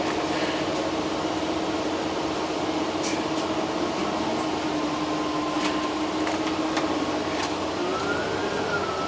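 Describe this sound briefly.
Interior of a New Flyer XD60 articulated city bus: a steady engine hum with a steady low tone.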